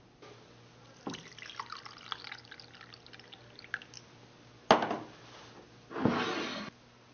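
Liquid being poured and splashing into a ceramic mug, a patter of small drips and splashes, then a sharp splash about four and a half seconds in. A short rushing noise near the end cuts off suddenly.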